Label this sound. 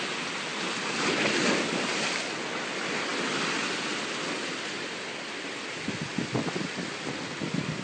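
ocean waves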